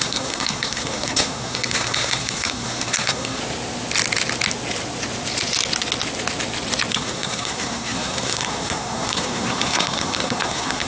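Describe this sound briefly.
A young guinea pig chewing and tearing a lettuce leaf.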